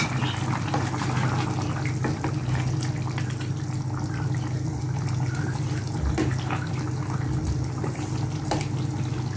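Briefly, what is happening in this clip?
Spinach and fish curry bubbling as it simmers in a pan, with scattered small pops over a steady low hum.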